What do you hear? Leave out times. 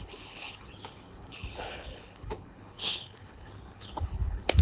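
Plastic screw-cap bottle of carbonated soft drink being opened: short hisses of escaping gas as the cap is twisted.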